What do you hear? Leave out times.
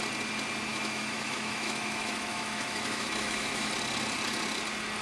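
Motorised line-spooling machine running steadily with a constant whine as it winds braided fishing line onto a spinning reel.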